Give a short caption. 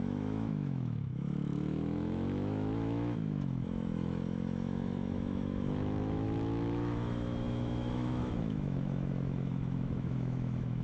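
Single-cylinder four-stroke engine of a 2021 Boom Vader pit-bike with a 141cc big-bore kit idling with an uneven, pulsing beat.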